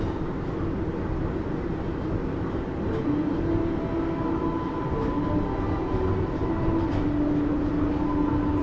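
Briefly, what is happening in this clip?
Running sound inside a Maihama Resort Line Series 10 (Type-X) monorail car, Hitachi-built with IGBT-VVVF traction control, travelling between stations.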